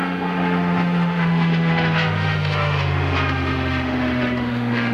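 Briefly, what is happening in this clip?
Supermarine Spitfire Mk XVI's Packard-built Merlin V12 engine heard from the ground during a flying display.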